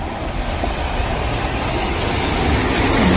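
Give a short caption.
Rushing water pouring down a drop in a concrete irrigation channel.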